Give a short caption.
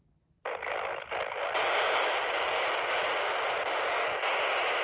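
PNI Escort HP 82 handheld CB radio hissing with its squelch open: steady receiver static from a channel with no signal.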